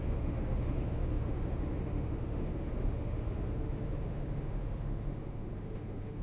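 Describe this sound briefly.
Steady low rumble of a truck's engine and road noise heard from inside the cab on a dashcam.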